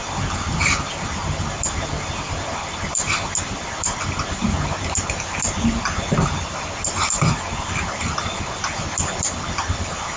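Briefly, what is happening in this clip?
Sharp, irregular clicks of a computer mouse button, about fourteen in all, some coming in quick pairs.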